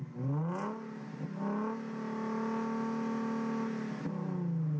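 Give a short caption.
Nissan 370Z's 3.7-litre V6 revved repeatedly at standstill through a stainless steel aftermarket exhaust: a string of quick throttle blips that rise and fall.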